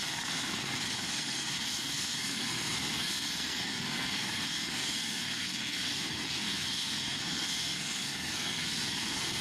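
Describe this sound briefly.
Airbus (Eurocopter) EC135 P2 helicopter running on the ground, its twin turboshaft engines giving a steady whine over the whir of the turning main rotor and the shrouded fenestron tail rotor. The level holds even, with no spool-up or lift-off.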